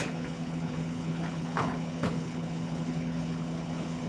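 Steady low room hum from running equipment, with three light knocks: one right at the start and two close together about two seconds in.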